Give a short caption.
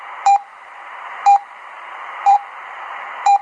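RWM Moscow time signal on 9996 kHz shortwave, heard through a Degen DE1103 receiver.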